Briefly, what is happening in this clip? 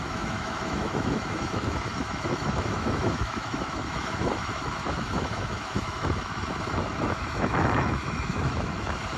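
Truck engine idling steadily, with a few brief knocks.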